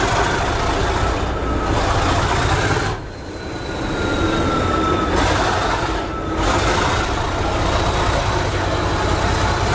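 English Electric Class 37 diesel locomotive 37419, its 12CSVT V12 engine working hard and echoing in a tunnel, heard through an open carriage window together with the train's running noise. A thin high whistle drifts slightly in pitch over the top, and the noise drops briefly twice, about three seconds in and near the end.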